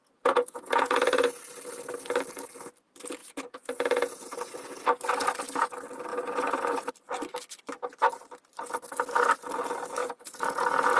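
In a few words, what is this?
scrubbing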